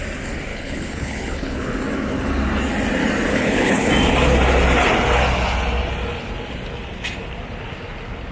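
A motor vehicle passing on a wet road: its tyre hiss swells to its loudest a little before halfway through, then fades away.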